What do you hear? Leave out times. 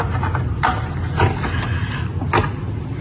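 Irregular sharp clicks and taps of a screwdriver working at the plastic engine cover, hoses and fittings in a car's engine bay, over a steady low hum.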